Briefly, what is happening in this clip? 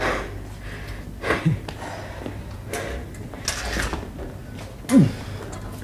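Men breathing hard and irregularly, winded from a sword-fencing bout.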